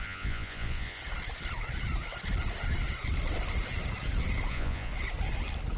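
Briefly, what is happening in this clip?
Wind buffeting the microphone in a steady low rumble over waves lapping at the shore, with a faint steady high whine underneath.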